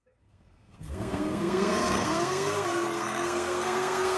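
Dodge Charger's engine revving up, then held at high, steady revs while its rear tyres spin in a burnout, with a loud hiss of tyre noise over the engine. The sound starts faint and jumps up about a second in. The pitch rises for the next two seconds, then holds steady.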